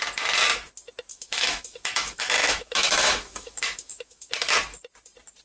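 Segmented plastic ball-joint flexible arm being bent and repositioned, its snap-together segments crackling and clicking in about five short bursts.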